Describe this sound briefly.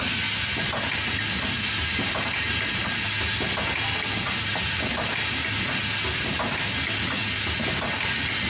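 Automatic eye-drop bottle filling and capping machine running.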